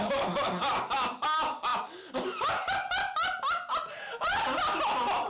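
A man laughing loudly and heartily, in long runs of quick ha-ha-ha pulses with short breaks for breath. It is a put-on laugh, forced in obedience to the rule of always laughing at a better's joke.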